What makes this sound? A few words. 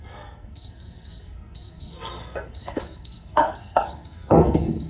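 timer alarm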